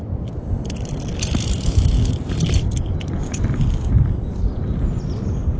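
Steel carabiners on a climbing-harness safety lanyard clinking and scraping against the steel safety cable, with a cluster of jingling clicks between about one and a half and three seconds in. Low wind rumble on the microphone runs underneath.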